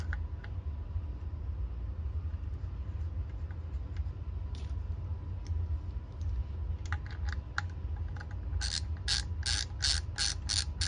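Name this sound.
ratchet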